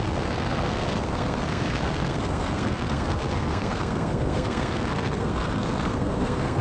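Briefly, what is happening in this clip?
Heavy wind noise buffeting the microphone of a moving Kawasaki Ninja ZX-10R sport bike, with the bike's inline-four engine and road noise running steadily underneath.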